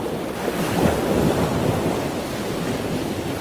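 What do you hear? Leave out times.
Ocean surf breaking on a beach.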